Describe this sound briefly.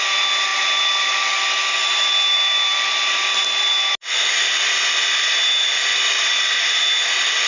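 Electric hand mixer running steadily, its twin beaters whipping egg whites in a plastic bowl toward a creamy froth.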